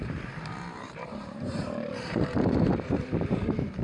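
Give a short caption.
Lion growling and roaring in repeated harsh bursts, a big cat snarling in defence while Cape buffalo attack it.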